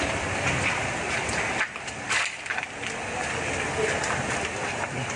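Grapevine leaves and shoots rustling and crackling as they are handled, with one sharper crackle about two seconds in.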